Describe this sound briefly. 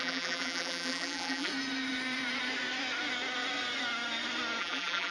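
Several radio-controlled racing boats running flat out on the water. Their motors give a steady, high-pitched buzz, with pitches that waver and cross each other as the boats swing through the course.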